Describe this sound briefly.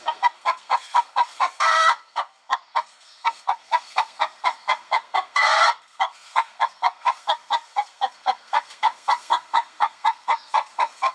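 A hen cackling loudly and without pause.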